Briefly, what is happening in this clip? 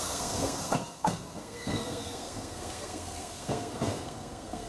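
JR Central 313 series electric train pulling away and passing close by: its motors whine up in pitch as it accelerates, and its wheels clack over the rail joints as the cars go past.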